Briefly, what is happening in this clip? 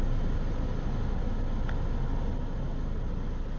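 Road and engine noise of a moving car, heard from inside its cabin.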